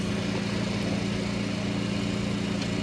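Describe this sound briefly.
Steady low machine hum holding one even pitch.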